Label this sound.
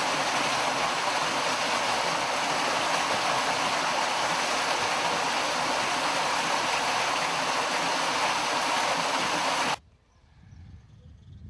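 water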